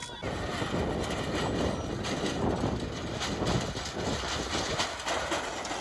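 Sonalika tractor's diesel engine running as it pulls a loaded trailer across rough grassland, with frequent short knocks and clatter from the trailer.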